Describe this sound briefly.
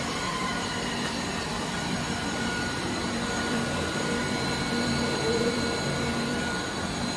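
Machinery of a can-making production line running: a steady mechanical drone with constant hum tones.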